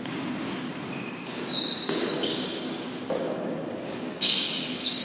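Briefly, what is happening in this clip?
Floorball play in a sports hall: sneakers squeaking on the court floor and plastic sticks clacking against the ball and each other, several sharp bursts scattered through, ringing in the large hall.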